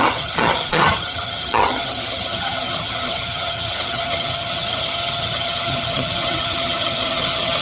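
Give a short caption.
Instant Pot electric pressure cooker venting steam through its release valve in a quick release, a steady hiss with a faint whistle that slowly lowers in pitch as the pressure drops.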